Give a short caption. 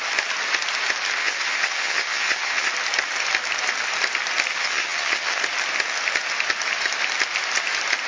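Large stadium crowd applauding, a dense, steady wash of many thousands of hands clapping that holds evenly throughout.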